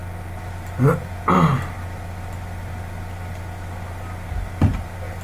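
A person clearing their throat, two short rasps about half a second in, over a steady low hum; a dull thump follows a few seconds later.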